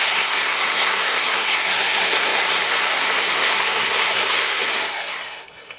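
Leaf blower running at full power, with a flapping rubber-whip attachment on its nozzle blasting against house siding: a steady, loud rush of air with a few faint steady tones in it. It dies away about five and a half seconds in, leaving a few faint clicks.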